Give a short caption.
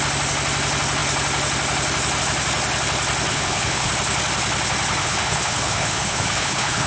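Band sawmill running, its vertical band-saw blade cutting lengthwise through a hardwood log: a loud, steady machine noise.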